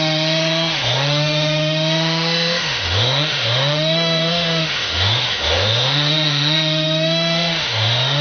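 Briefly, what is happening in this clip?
Husqvarna 395XP two-stroke chainsaw running at high revs under load, its chain cutting through a teak trunk.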